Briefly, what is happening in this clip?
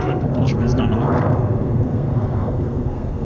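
Rocket Lab Electron's first stage, its nine Rutherford engines, at liftoff and climb-out.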